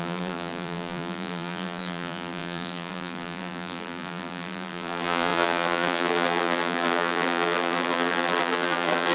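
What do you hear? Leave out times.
Shallow rocky creek flowing over stones.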